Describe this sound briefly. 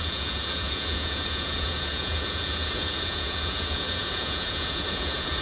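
Diesel locomotive running steadily, a constant high-pitched whine over a low hum.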